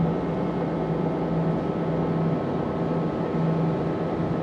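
A steady hum with hiss, under a low drone that fades in and out irregularly.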